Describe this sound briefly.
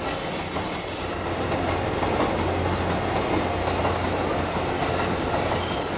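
Japanese level-crossing bell ringing in a quick repeating ding while a JR East E233-series electric commuter train approaches and passes.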